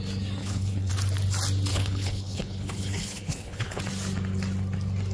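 Nylon fabric of a pop-up hub tent rustling and crinkling as its rain fly is pulled over, with scattered footsteps on leaf litter. A steady low hum runs underneath.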